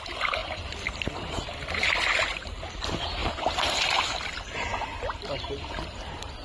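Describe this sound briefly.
Hands sloshing and squelching through thick, watery pond mud, with irregular wet splashes and a few sharp slaps.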